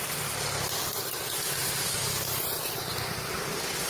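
Go-kart engines running as karts drive past on the circuit, a steady engine hum that swells and fades as each kart goes by.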